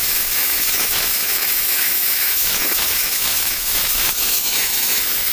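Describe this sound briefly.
Oxy-fuel cutting torch hissing steadily as it burns through a steel car leaf spring.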